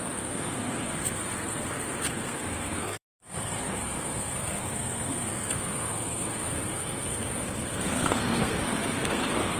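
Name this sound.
insects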